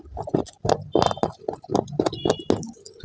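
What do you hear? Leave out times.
Dry clay being bitten and chewed right at a clip-on microphone: a dense run of sharp, crisp crunches and crackles, heavier in several bursts of vigorous chewing.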